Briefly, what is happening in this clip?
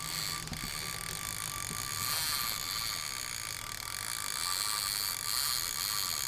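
Fishing reel being cranked steadily as a line is retrieved.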